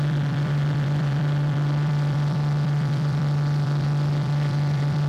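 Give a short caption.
Cessna 185 amphibian's six-cylinder engine and propeller at takeoff power through lift-off and climb-out, heard from inside the cabin as a loud, steady drone with a constant low pitch.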